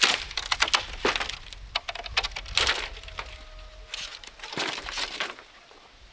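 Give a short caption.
Wood breaking: irregular sharp cracks and snaps mixed with short rasping bursts, as sticks or poles are broken and split.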